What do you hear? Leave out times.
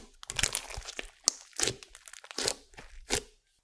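Slime being squeezed and pressed by hand, giving irregular crackling and popping clicks.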